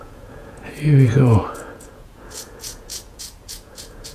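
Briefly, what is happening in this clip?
A 1940s GEM Flip Top G-Bar single-edge safety razor with a new blade scraping through lathered stubble in short, quick strokes, many in rapid succession.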